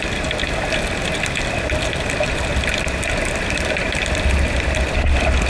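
Underwater ambience: a steady hiss with scattered sharp crackling clicks, and a low rumble with a couple of thumps near the end.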